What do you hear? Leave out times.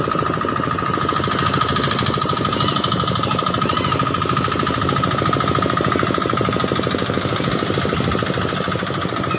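An engine running steadily with a rapid knocking beat, and a steady high tone over it.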